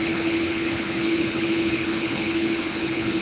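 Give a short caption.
Several Samsung POWERbot R9350 robot vacuums running together on carpet: a steady whir of suction motors with a strong, even hum and a hiss.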